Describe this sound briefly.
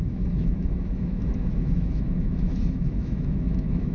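A car driving along, with a steady low rumble of engine and road noise.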